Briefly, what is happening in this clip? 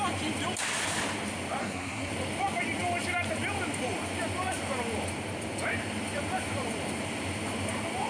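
Steady low background hum.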